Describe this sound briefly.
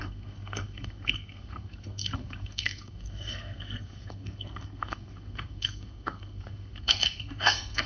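Chewing and biting on sauced chicken wings, gnawing the meat off the bones, with many small wet mouth clicks and a few sharper crunches.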